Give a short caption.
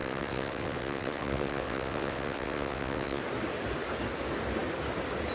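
River water rushing steadily over stones.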